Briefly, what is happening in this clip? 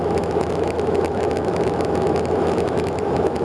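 Cabin drone of a Bombardier Dash 8-Q400's Pratt & Whitney PW150A turboprops and propellers on final approach: a steady hum with a held high tone.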